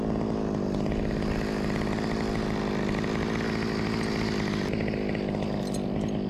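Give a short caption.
Top-handle two-stroke chainsaw running under load as it cuts through a eucalyptus stem.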